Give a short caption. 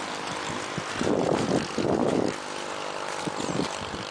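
A horse blowing and sniffing at the microphone from very close.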